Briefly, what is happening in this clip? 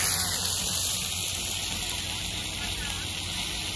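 Pork sizzling steadily as it fries on a hot griddle pan over a wood fire, with occasional light clicks of metal tongs turning the pieces.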